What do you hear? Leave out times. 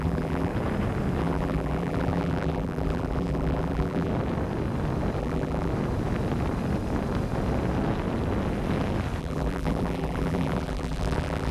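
3DR Solo quadcopter's motors and propellers whirring, heard up close from the camera on the drone.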